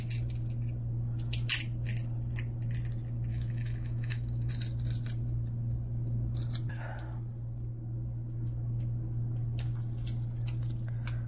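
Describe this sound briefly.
Trading cards handled in the hands: stiff cardboard cards slid off a small stack one by one, with light scrapes and occasional sharp flicks, over a steady low hum.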